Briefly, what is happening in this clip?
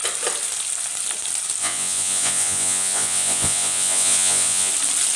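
Chopped onions sizzling in hot oil in an aluminium pressure cooker, being sautéed and stirred with a wooden spatula, with a steady hiss and scattered short clicks and knocks.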